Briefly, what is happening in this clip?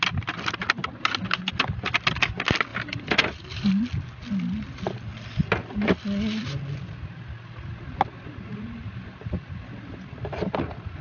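Packaging being handled: a cardboard box and a plastic bag rustling and crinkling as a hair-straightener comb is unwrapped.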